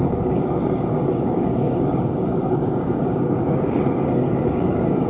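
Gas-fired forge burner running with a steady, unbroken rush of flame while a knife blade heats inside it for hardening.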